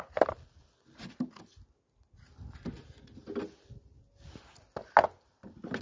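Wooden beehive frames and hive box parts knocking and clunking as they are handled, a series of short, irregular knocks with quiet gaps between.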